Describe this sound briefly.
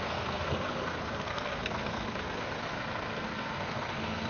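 1984 Mack DM685S dump truck's Mack E6 11-litre inline-six diesel running steadily, its engine note shifting in pitch now and then.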